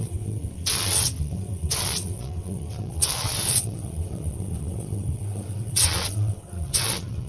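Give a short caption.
Compressed-air spray gun spraying epoxy primer in short passes: about ten bursts of hiss of varying length, each starting and stopping sharply with the trigger, over a steady low hum.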